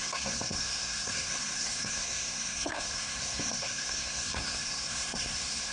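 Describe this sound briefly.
Cicadas drone steadily with a high buzz from the surrounding trees. Footsteps on a stone path and stone steps make short, irregular scuffs and taps over it.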